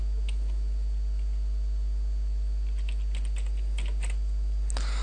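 Computer keyboard typing: scattered keystrokes, bunched together about two and a half to four and a half seconds in, over a steady low electrical hum.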